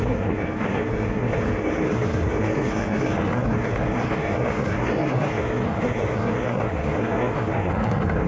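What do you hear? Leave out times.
Passenger train running at speed through a tunnel, heard from inside a coach: a loud, steady rumble of wheels on rails with clickety-clack.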